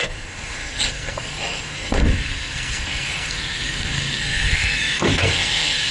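Car door shut firmly about one and a half seconds in, the loudest sound, with a lighter click just after the start and two quick knocks close together near the end.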